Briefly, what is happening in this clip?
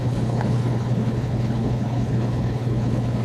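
Pug snoring in its sleep.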